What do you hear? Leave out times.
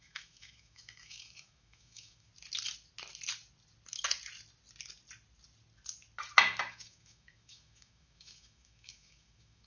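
Clear glitter slime being stretched, squeezed and poked by hand, giving irregular sticky clicks and crackling pops.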